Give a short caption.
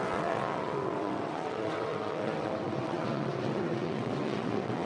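A pack of street stock race cars running laps on a dirt oval, several engines overlapping in a steady, loud blend at racing speed.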